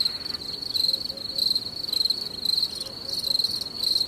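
Insects chirping in the manner of crickets: a steady high trill that swells in pulses about twice a second.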